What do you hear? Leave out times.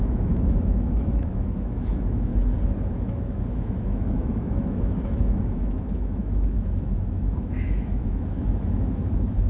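A car driving along a road, recorded from inside the cabin: a steady rumble of engine and tyre noise with no let-up.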